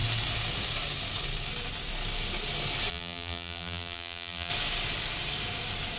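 Maggi noodles frying in oil in a kadai, a steady sizzle as they are stirred with a spatula. About three and a half seconds in, the masala mixed with water is poured onto the hot noodles and the sizzle briefly grows louder.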